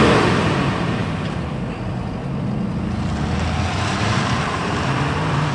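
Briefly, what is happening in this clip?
2023 Ford F-350 Super Duty's 6.7-litre Power Stroke turbo-diesel V8 pulling away and driving off.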